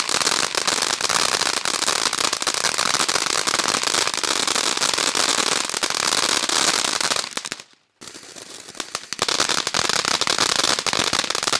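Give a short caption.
Ghost Fountain firework fountain spraying sparks, with dense, rapid crackling over a steady hiss.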